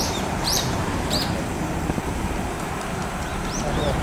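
A small bird chirping: three short, high calls in the first second and a half and one more near the end, over a steady outdoor hiss.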